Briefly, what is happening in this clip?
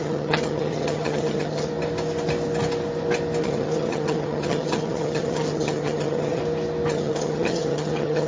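Thick white gravy simmering gently in a skillet, giving soft irregular ticks and pops over a faint steady hum.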